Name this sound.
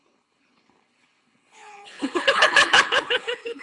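laughter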